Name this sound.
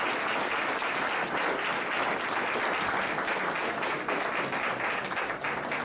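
applause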